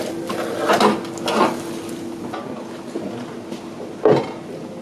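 Rice paddle knocking and scraping against a black clay rice pot as steamed rice is scooped out into a wooden sushi tub. There are a few soft knocks, then one sharp knock near the end, which is the loudest.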